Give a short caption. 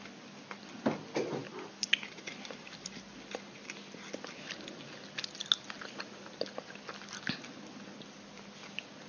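A cat biting and chewing a treat held to its mouth.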